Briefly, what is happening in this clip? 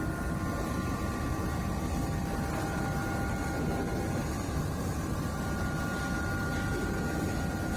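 Forklift hydraulics running steadily with a high whine while the rotating multi-purpose clamp attachment turns on the mast.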